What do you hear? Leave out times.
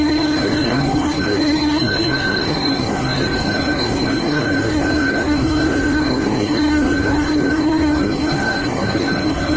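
Steel-bar induction hardening and tempering line running.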